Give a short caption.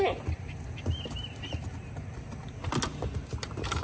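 Goats bleating repeatedly, a dozen or so wavering calls, some in quick pairs, over the light pecking clicks of pigeons eating seed.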